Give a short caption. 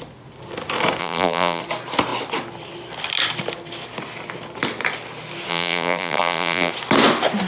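Cardboard shipping box being cut open with scissors and its flaps pulled apart.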